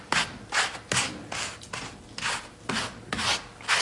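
Hairbrush scrubbing over the hair of a deer shoulder mount in quick repeated strokes, about two to three a second, brushing the dust out of the hide as the first step in cleaning it.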